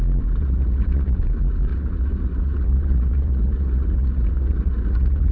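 Heavy wind rumble buffeting the microphone of a camera moving along a path, with a steady crackle of wheels rolling over loose gravel.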